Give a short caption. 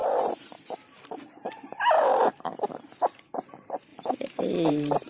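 A broody hen on her newly hatched chicks in a straw nest gives a few short, harsh clucks as she is touched. One of them is pitched and falls, and straw rustles and crackles in between.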